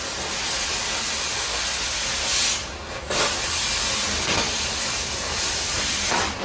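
Cutting torch hissing steadily as it cuts through a steel stair stringer, with a few sharp pops and crackles. The hiss drops out briefly about two and a half seconds in.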